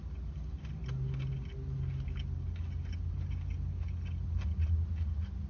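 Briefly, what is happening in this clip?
Close-up chewing of a mouthful of fried chicken sandwich, slow and mostly soft.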